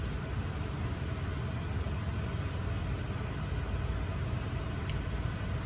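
Steady low rumble of a car heard from inside the cabin, with one faint click about four and a half seconds in.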